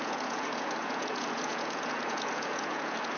Pleasant St, Ithaca, NY, USA - Light hail
Light hail recorded on a back porch which ceases roughly 40-60 seconds in. Distant traffic ambience throughout.
Recorded with a Sennheiser ME 66